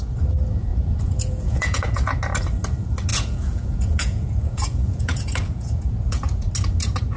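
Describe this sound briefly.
Tongue-and-groove pliers clicking and scraping against a metal conduit fitting as its nut is tightened, in many separate sharp metallic clicks.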